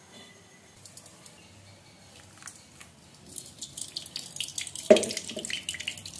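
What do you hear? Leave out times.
Steel kitchen vessels and liquid.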